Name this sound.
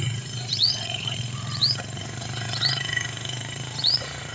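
parakeet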